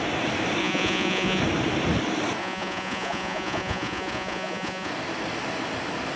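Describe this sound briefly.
Boeing 787 airliners' jet engines running on the ground as the jets roll along runway and taxiway: a steady rush of jet noise.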